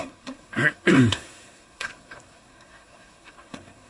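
A few sharp clicks from hands handling the tape deck's parts. About a second in comes a short throat-clearing sound with a falling pitch, the loudest thing here. Then a single click and some faint ticks.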